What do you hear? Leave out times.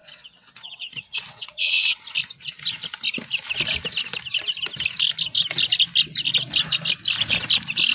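Silkie chickens calling.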